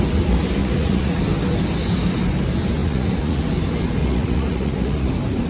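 Steady, deep roar of jet aircraft engines and airport ground vehicles, unbroken and even in loudness.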